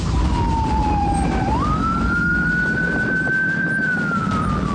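Police motorcycle siren in a slow wail. It falls at first, sweeps sharply up in pitch about two seconds in, holds high, then falls slowly again. Under it runs a steady low rumble of engine and wind from riding at speed.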